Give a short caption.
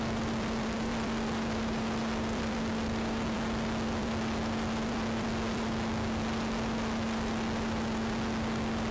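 Blade 360 CFX collective-pitch RC helicopter heard through its onboard camera's microphone: its electric motor and rotor give a loud steady hum held at one constant pitch, under heavy wind rush on the microphone.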